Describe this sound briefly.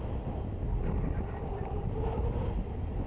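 Airflow buffeting the camera's microphone in paraglider flight: a loud, steady rush of wind noise, heaviest in the low end.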